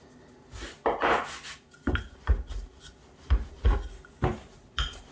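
Wooden rolling pin worked back and forth over pastry dough on a plastic board: a swishing rub about a second in, then a run of dull knocks about twice a second as the pin rolls and bumps on the board.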